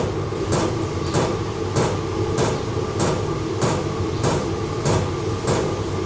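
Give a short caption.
A 12-volt diesel air heater running.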